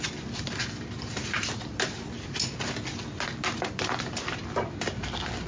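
Clear plastic packaging crinkling and rustling in the hands as a die set's paper card is slid in and out of its sleeve. It is faint, with scattered small sharp crackles and a quick cluster of them about three to four seconds in.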